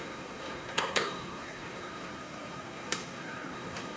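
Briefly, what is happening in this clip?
Scattered sharp clicks as rubber bands are stretched onto the pegs of a clear plastic Rainbow Loom, with fingers and fingernails tapping the plastic.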